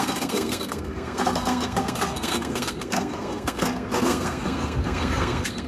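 Bolt-making machinery running loudly, with rapid metallic clanking and knocking and a tone that swells and fades about every two seconds. Steel bolts clink and clatter as they drop down a metal chute into a steel bin.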